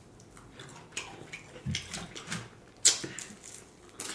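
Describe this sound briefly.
Close-miked eating of fried chicken wings: wet chewing and lip-smacking with many sharp, irregular clicks.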